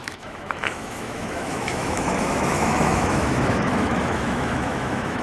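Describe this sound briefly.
A vehicle passing along the street.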